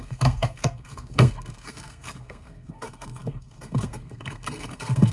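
Plastic fuel pump module of a 2017 Mustang GT being handled and worked out of the fuel tank opening with rubber-gloved hands: irregular knocks and scrapes, the loudest knock about one and a half seconds in.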